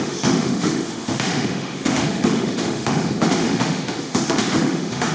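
Bare-foot kicks striking handheld taekwondo kick paddles: a quick, uneven run of sharp smacks, roughly two a second.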